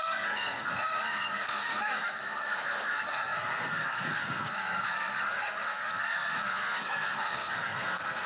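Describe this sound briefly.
A huge flock of geese calling as it flies over, a dense, unbroken chorus of many overlapping honks.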